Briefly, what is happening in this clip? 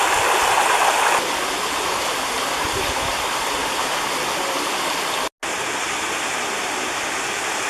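Shallow mountain creek running over stones: a steady rushing and rippling of water.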